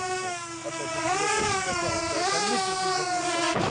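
Parrot Bebop quadcopter drone hovering overhead, its four propeller motors making a steady whine whose pitch wavers and shifts as it holds its position. Near the end a loud rushing noise joins in as the drone comes close above.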